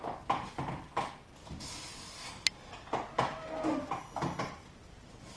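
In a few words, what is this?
breathing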